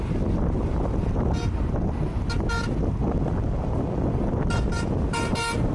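Passenger train running at speed, heard from an open carriage window: a steady loud rumble of wheels on the rails with air rushing past. Over it come several short horn toots, mostly in quick pairs, between about one and five and a half seconds in.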